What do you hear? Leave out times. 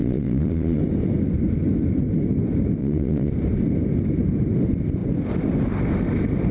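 Motorcycle riding a rough gravel track: a steady low, dull rumble of engine and tyres, mixed with wind buffeting the microphone.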